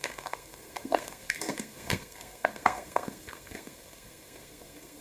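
Spoon scooping thick egg-liqueur cream out of a glass bowl and dropping it into a steel cake ring: a run of soft wet smacks and small clicks over the first four seconds, faint, then quieter as the cream is spread with a palette knife.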